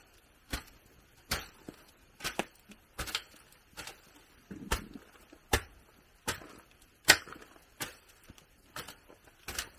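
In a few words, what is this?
wood chopping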